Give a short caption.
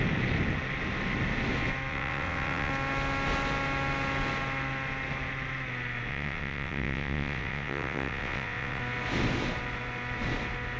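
Motor and propeller of an FPV model aircraft, heard from a camera mounted on the plane.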